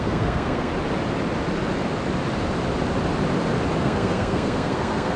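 Steady rush of wind and ocean surf.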